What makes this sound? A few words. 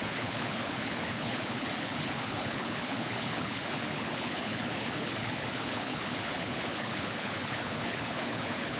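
waterfall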